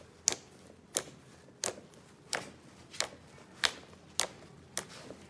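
Slime being pressed and poked by hand, giving a run of sharp clicking pops at an even pace of about one and a half a second, the last few weaker.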